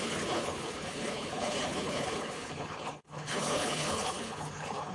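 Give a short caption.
Bench drill press running, its bit boring into an MDF panel, a steady mechanical whirr and cutting noise.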